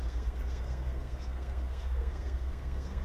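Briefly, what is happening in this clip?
Steady low rumble of a car engine running, with a faint even hum throughout and faint voices of people in the background.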